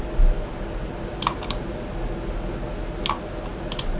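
Three sharp clicks from a computer mouse and keyboard working a 3D modelling program, two close together about one and a half seconds in and one more near the end, over a steady low hum.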